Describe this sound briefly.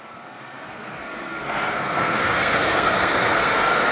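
Tsubasa Shinkansen (E3 series) passing at speed on the next track.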